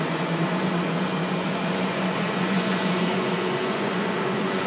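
Airbus A320-200 airliner's jet engines running at low power as it rolls along the runway after landing: a steady rushing noise with a steady hum underneath.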